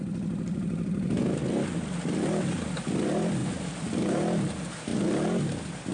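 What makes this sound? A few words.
ATV engine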